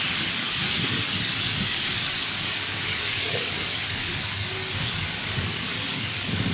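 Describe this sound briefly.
Steam hissing loudly from a small tank steam locomotive as it moves slowly away.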